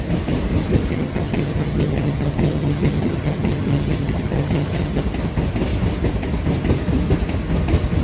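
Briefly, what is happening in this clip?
Loaded ore wagons of a long freight train rolling past, their wheels clicking steadily over the rail joints.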